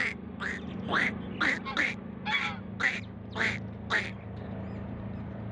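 Domestic ducks quacking: about nine harsh quacks, roughly two a second, that stop about two-thirds of the way through, over a low steady hum.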